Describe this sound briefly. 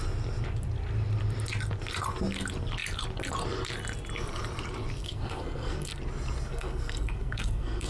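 Close-miked chewing and biting of oily mutton curry with rice, a steady run of small wet clicks from mouth and teeth, over a low steady hum.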